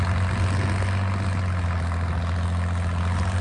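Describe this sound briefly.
International Harvester tractor engine running steadily under load as it pulls a plow through the soil.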